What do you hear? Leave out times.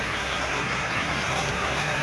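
A heavy vehicle engine running steadily, under a constant hiss, with people talking in the background.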